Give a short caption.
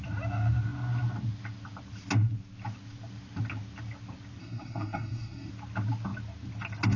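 Water slapping against an aluminium fishing boat's hull under a steady low rumble, with scattered sharp knocks and clicks from gear on the boat.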